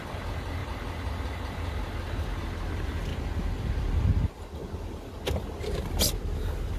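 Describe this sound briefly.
Ford 6.7-litre Power Stroke diesel V8 idling steadily.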